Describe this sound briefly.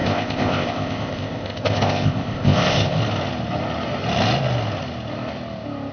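Rat rod engine revving hard and repeatedly, pitch rising and falling, being blipped to shoot flame from its exhaust.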